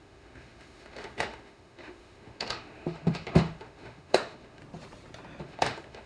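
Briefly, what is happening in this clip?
Plastic snap clips of a laptop's front screen bezel clicking loose as the bezel is pried off the display lid by hand: about eight sharp plastic clicks at irregular intervals.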